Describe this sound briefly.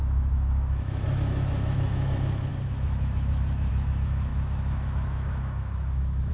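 Ford Focus RS Mk2's turbocharged 2.5-litre five-cylinder idling steadily through an aftermarket Milltek exhaust, a deep, even low note.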